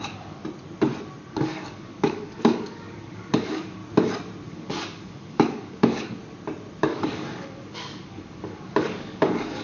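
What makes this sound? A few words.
spoon stirring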